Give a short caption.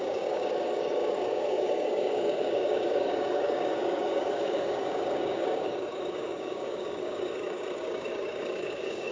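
Radio-controlled CAT 953 track loader model running with a steady engine-like drone as it crawls up onto a lowboy trailer.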